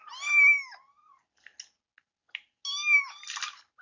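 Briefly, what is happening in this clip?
A young kitten mewing over and over, many short high-pitched mews that rise and fall.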